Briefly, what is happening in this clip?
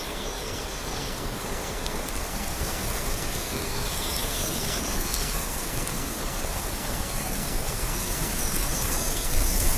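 Outdoor ambience.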